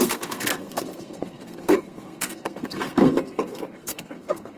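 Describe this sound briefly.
Irregular clicks, knocks and rustling from hands and a yellow-handled nut driver working the screws off the back panel of a Samsung top-load washer, with the camera brushing against clothing.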